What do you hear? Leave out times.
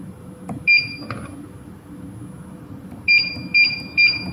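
A flat knitting machine's touchscreen control panel beeping at each key press: eight short, high beeps.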